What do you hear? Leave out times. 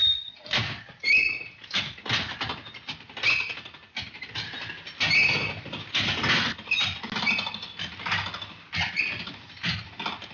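Heavy downpour: large raindrops splashing and plinking.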